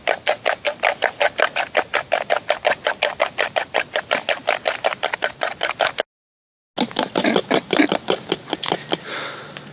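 A whisk beating a foamy white mixture in a stainless steel pot, clicking against the metal about five times a second. After a short break past halfway it resumes for about two seconds, then stops near the end.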